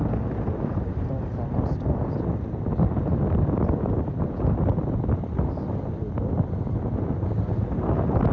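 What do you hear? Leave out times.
Motorcycle engine running at road speed, heard from on board, with wind buffeting the microphone.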